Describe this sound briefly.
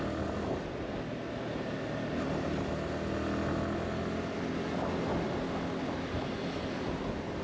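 Sport motorcycle engine running at a steady cruise, with wind and road noise.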